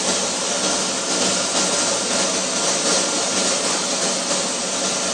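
Boat engine running steadily, a continuous drone with a hiss over it.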